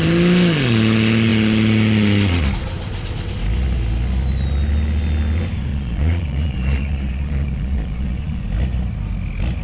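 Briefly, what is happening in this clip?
Diesel pickup trucks at full revs dragging a pulling sled. A farther truck's engine pitch rises and falls.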